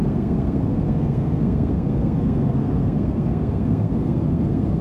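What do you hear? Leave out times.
Steady cabin noise of a jet airliner climbing out, the engines and rushing air heard from inside by a window seat.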